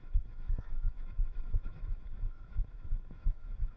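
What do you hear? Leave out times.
Mountain bike ridden slowly over bumpy forest singletrack, heard through a handlebar-mounted camera: a dense low rumble of knocks and thumps as the trail shakes the bike and the camera mount.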